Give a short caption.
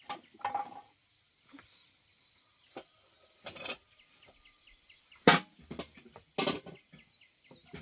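Sticks of firewood knocking and clattering as they are handled and laid into a hearth: a series of separate sharp knocks.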